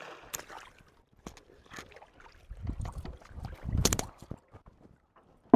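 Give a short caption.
Stones thrown into a stream, splashing into the water a few times.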